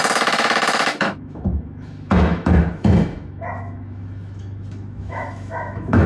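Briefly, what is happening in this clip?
Hammer blows on a tapping block knocking luxury vinyl planks tight into their click-lock joints: a rapid, irregular series of sharp knocks.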